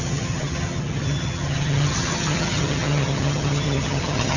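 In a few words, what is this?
ferry engine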